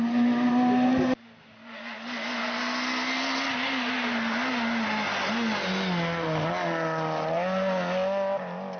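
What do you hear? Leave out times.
Renault Clio R3 rally car's four-cylinder engine revving hard.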